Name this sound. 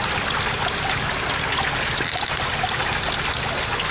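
waves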